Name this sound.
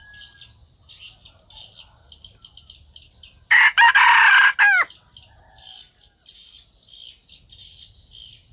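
rooster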